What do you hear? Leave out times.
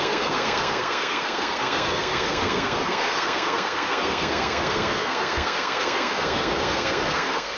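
A river flowing steadily.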